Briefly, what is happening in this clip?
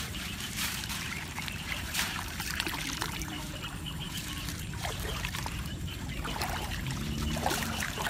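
Shallow water splashing and trickling around someone wading, with a plastic bag rustling and a few sharp crinkles early on, over a low rumble.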